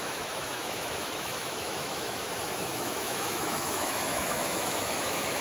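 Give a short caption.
Small rocky mountain creek rushing and splashing over stones in a steady, unbroken wash of water noise, with a few brief low thumps early on.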